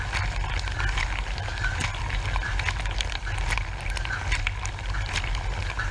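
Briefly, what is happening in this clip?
Dishwasher running through its wash, heard from inside the tub: the wash pump's steady low hum under the hiss and spatter of water jets from the rotating spray arm, with droplets ticking against the walls and the camera. A pulsing whir repeats at a regular rate throughout.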